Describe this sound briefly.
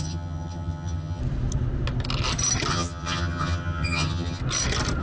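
Coins clinking in the hand and being pushed one by one into a drink vending machine's coin slot, each dropping into the coin mechanism with a metallic clatter.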